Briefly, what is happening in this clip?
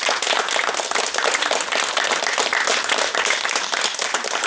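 Audience applauding.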